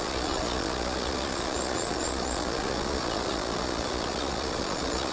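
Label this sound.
outdoor ambience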